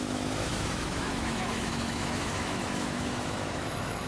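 Street traffic noise: a steady hum of vehicles on the road, with a faint low engine tone running through it.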